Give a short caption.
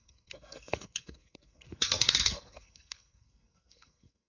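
Handling noise.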